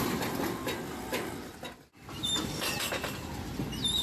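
Road traffic noise at a railway level crossing: engines of motorbikes and auto-rickshaws waiting and moving off. It starts with a loud clatter, drops out for a moment about two seconds in, then steady traffic noise returns.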